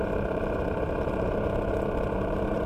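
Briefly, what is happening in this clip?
Motorcycle engine running steadily at an even cruising speed, its pitch unchanging, with road noise underneath; the engine is freshly overhauled.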